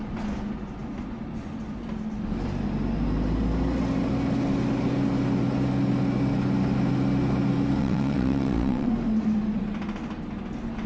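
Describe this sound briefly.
Dennis Dart SLF bus's engine cooling fan whining steadily, heard inside the saloon over the running engine.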